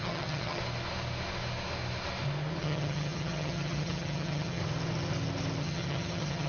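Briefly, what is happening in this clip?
CNC-converted mill/drill running.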